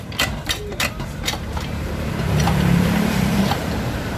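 Red hydraulic floor jack being pumped by its long handle to raise a car: a quick run of clicks, about four a second, for the first second and a half. After that a low steady rumble swells in the middle and fades.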